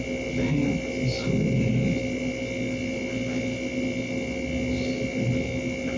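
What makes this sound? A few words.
electrical hum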